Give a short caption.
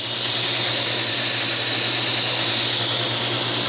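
Belt grinder running steadily while a steel knife blade, held in a clamp-on jig, is ground against the belt: a constant hiss of grinding over the motor's hum, with the higher grinding tone wavering slightly as the blade is worked.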